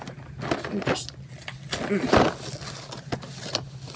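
Cardboard advent calendar box being handled and its first flap worked open: scattered small clicks, scrapes and rustles of cardboard, with a brief voice sound about two seconds in.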